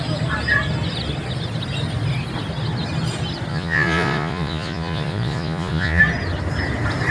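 A flock of chicks peeping continuously, many short high chirps overlapping, over a steady low hum.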